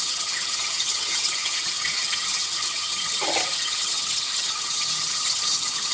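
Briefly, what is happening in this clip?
Tap water pouring in a steady stream into a tub of soapy water.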